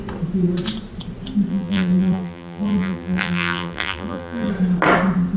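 Light clicks and taps of an Opteka 0.3x fisheye lens being handled and fitted onto a small camera, with one sharp click about four and a half seconds in.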